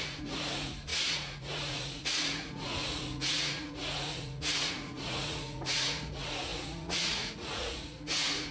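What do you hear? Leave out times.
A man doing Bhastrika bellows breathing, forceful in-and-out breaths through the nose.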